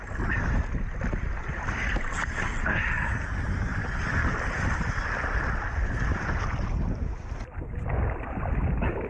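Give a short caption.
Wind buffeting a helmet-camera microphone, with rough sea water sloshing and splashing against a capsized dinghy's hull.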